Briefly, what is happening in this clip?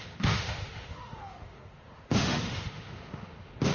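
Aerial firework shells bursting overhead.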